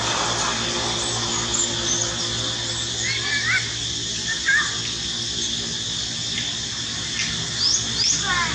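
Forest ambience: a steady high drone of insects with a faint low hum beneath, and a few short bird chirps, some about three seconds in and a louder cluster near the end.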